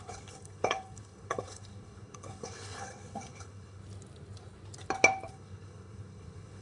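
A spoon stirring minced meat (keema) in a pot to dry off its water, clinking sharply against the pot a few times with short rings. A faint sizzle runs under the stirring.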